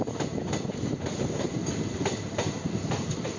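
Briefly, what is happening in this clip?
Chetak Express passenger train running along the track, heard from the side of a coach: a steady rumble of wheels on rail, broken by many quick irregular clicks.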